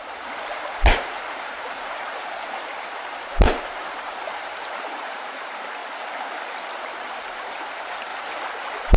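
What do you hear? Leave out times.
Bighorn sheep rams clashing heads in the rut.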